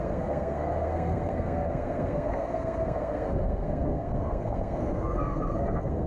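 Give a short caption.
Lada Niva's four-cylinder engine running hard under load as the four-wheel-drive climbs out of water onto a muddy bank, its pitch wavering slightly, with wind buffeting the microphone.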